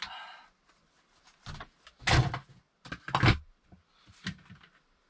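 Heavy wooden thuds and knocks as pieces of wood are handled and dropped, with a short scrape just after the start. Two loud thuds come in the middle, with lighter knocks before and after.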